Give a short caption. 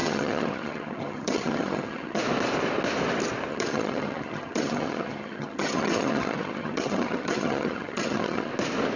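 Bluenight 2-minute firework compound firing a rapid, irregular string of aerial shots.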